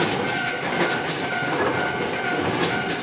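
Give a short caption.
Japanese level-crossing alarm ringing in a steady repeating pattern.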